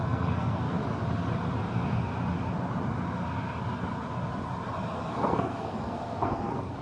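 Steady road traffic: cars driving past with a low rumble of engines and tyres, and a couple of brief louder swells about five and a half and six and a half seconds in.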